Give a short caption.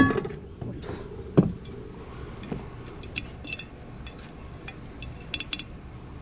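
Ceramic pottery being handled on a table.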